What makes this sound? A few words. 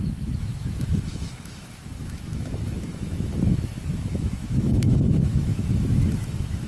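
rifle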